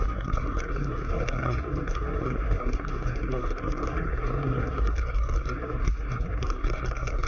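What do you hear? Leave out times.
Steady low wind rumble buffeting a bike-mounted GoPro Hero3's microphone as the bicycle rolls along the road, with road noise and a faint steady hum underneath.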